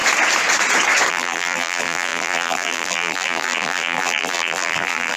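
A small group of people applauding, with a steady patter of hand-claps.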